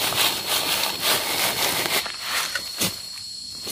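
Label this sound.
sieve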